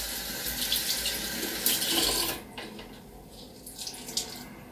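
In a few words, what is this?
water tap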